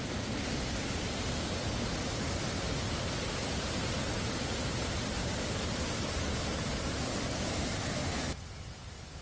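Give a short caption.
Steady rush of falling water from a waterfall, a loud, even hiss without rhythm.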